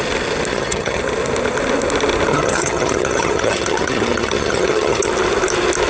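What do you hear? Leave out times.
Mountain bike rolling over brick paving, heard from a handlebar-mounted camera: steady rolling noise with a faint hum that drifts slowly in pitch and light rattling. A few sharp knocks come through as the bike jolts.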